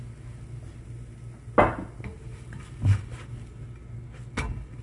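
Spatula clinking and scraping against a stainless steel frying pan while a pancake is lifted and flipped: three sharp knocks, the loudest about two seconds in with a brief metallic ring.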